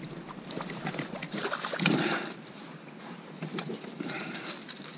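A hooked fish splashing and thrashing at the water's surface beside the boat as it is brought to the landing net, with the loudest splashing about one and a half seconds in and a second flurry near the end.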